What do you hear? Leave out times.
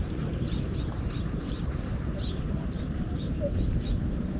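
Birds chirping.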